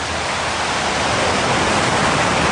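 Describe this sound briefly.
Sea waves washing onto a shore.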